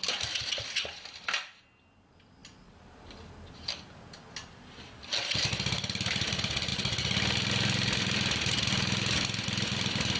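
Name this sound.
small engine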